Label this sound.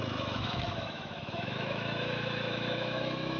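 motor scooter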